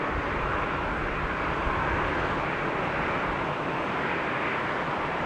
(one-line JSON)
{"title": "MSP Airport Terminal 1 Ramp - MSP Airport - 12R Operations from Terminal 1 Ramp", "date": "2022-01-13 15:30:00", "description": "The sounds of landings and take offs on runway 12R at Minneapolis/St Paul international airport from the Terminal 1 parking ramp. The sounds of the airport ramp and car traffic leaving the terminal can also be heard.\nRecorded using Zoom H5", "latitude": "44.88", "longitude": "-93.21", "altitude": "253", "timezone": "America/Chicago"}